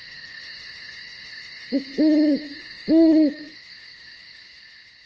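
An owl hooting twice: a short note running into a longer hoot about two seconds in, then a second long hoot about a second later, over a steady high-pitched background that fades away near the end.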